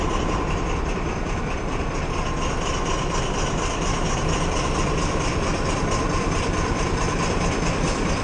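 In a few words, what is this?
diesel locomotive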